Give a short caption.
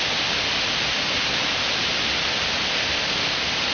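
Steady rushing water from the creek and waterfall in the gorge, an even hiss with no distinct splashes.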